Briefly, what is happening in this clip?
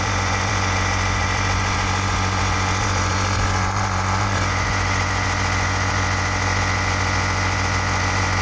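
Electric 12-volt inflation pump running steadily, its motor humming as it pumps air through the hose into an inflatable boat.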